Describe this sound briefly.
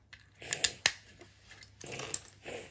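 Plastic LEGO bricks and plates being handled and pressed together, a string of sharp clicks and short rattles as the pieces knock against each other.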